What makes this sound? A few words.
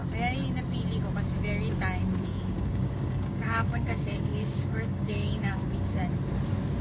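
car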